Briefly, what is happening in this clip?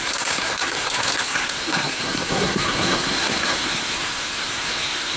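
Night-time outdoor ambience: a steady high trill of insects over a soft background hiss, with scattered crackles and clicks.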